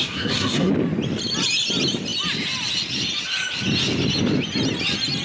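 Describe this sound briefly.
Spectators and players shouting and calling out across an open field during play, many voices overlapping in short, rising and falling calls.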